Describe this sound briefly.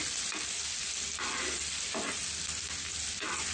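Green chillies and sliced ginger sizzling in hot oil and butter for a tempering.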